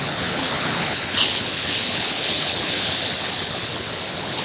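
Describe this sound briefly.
Steady rushing noise of traffic on a street covered in shallow floodwater.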